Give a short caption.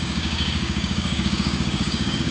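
Outdoor ambience: a steady high-pitched whine with short bird-like chirps.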